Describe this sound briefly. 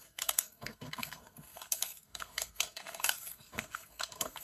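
Shiny plastic blind-bag packet crinkling and tearing in the hands as it is ripped open a little at a time in a zigzag, giving many short, irregular crackles.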